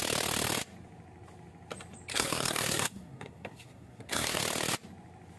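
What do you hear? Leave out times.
Cordless impact wrench running the wheel's lug nuts down.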